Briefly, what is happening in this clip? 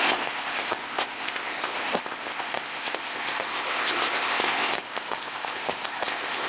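Rain falling steadily, with many individual drops ticking sharply close by over the hiss.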